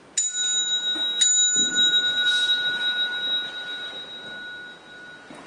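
Small temple bell struck twice, about a second apart, each strike leaving a high, clear ring that fades slowly over several seconds.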